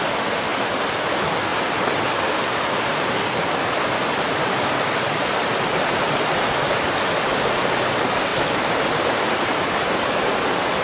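Steady rush of a rocky mountain stream flowing over stones, an even hiss of running water with no change in level.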